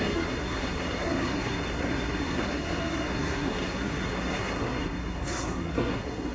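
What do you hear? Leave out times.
9640-series diesel railcar running steadily, with engine drone and wheel-on-rail noise.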